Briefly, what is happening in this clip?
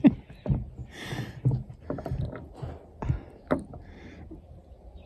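Bernese mountain dog puppy chewing and gnawing close up.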